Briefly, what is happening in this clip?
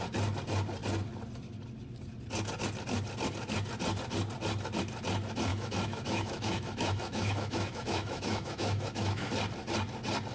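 Vegetables shredded on a stainless steel box grater.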